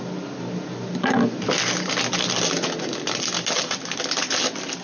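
Paper crinkling and rustling close to the microphone as a small printed card is handled, starting about a second in as a quick, irregular run of crackles.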